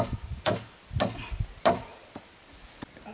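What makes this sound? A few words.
knocking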